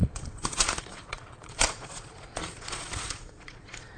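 A thump right at the start, then parchment paper rustling and crinkling in short bursts as it is lifted and slid aside on the counter.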